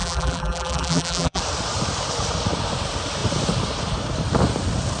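Steady road-traffic noise with wind rumbling on the microphone. The sound cuts out for an instant about one and a half seconds in.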